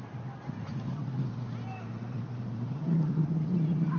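Outdoor background: a steady low hum, with a few faint, short, high wavering calls about halfway through.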